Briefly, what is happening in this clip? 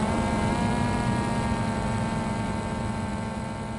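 DJI Phantom quadcopter's motors and propellers running, heard from the drone's own camera.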